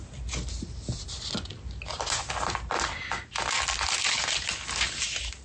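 Thin Bible-paper pages rustling and crinkling as they are smoothed and turned by hand, in faint, irregular crackles that grow busier about one and a half seconds in.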